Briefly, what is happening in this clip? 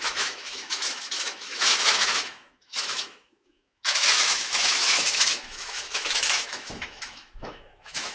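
Dry crinkling and rustling as vegetables for the crock pot are handled by hand.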